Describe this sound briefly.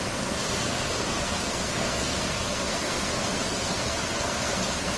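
Steady rushing of water flowing through a laboratory flume, with a constant low hum underneath and no change throughout.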